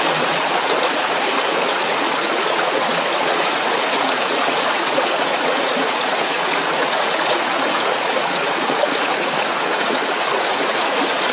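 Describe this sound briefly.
River water flowing in a steady, continuous rush.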